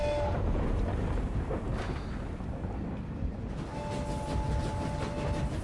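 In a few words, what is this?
steam train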